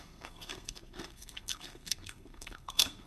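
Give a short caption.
Close-miked chewing of crunchy chips: a steady run of crisp crackles.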